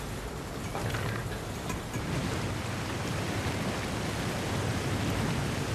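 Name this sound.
waterfall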